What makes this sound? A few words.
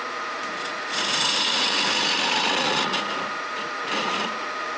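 wood lathe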